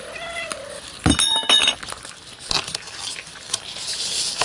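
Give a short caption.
Cats eating crucian carp from plates: chewing and crunching fish, with scattered clicks and clinks of the plates on the floor.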